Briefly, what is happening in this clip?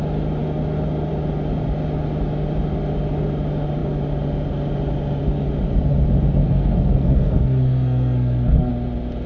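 Porsche 718 Spyder's naturally aspirated 4.0-litre flat-six with sports exhaust cruising at a steady note.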